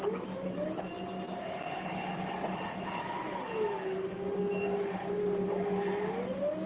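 Electric forklift's motor whining as the truck works, the whine gliding down and up in pitch: it drops about three and a half seconds in, holds low, then rises again near the end. A steady low hum runs underneath.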